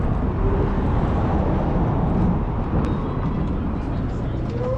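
Busy street ambience: the rumble of passing traffic with indistinct voices of people nearby. Near the end a steady low hum comes in.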